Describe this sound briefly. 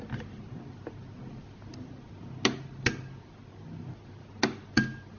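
Small hard-plastic clicks and taps as tiny Polly Pocket figures are handled and pressed into place on the 1993 Bay Window House playset.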